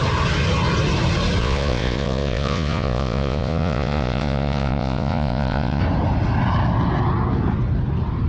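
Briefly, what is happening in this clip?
Missiles launching from a warship's deck in succession. Each launch starts with a sudden blast and becomes a long, loud rocket roar with a sweeping whoosh as the missile climbs away.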